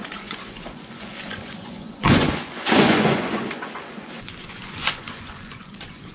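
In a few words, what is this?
shotgun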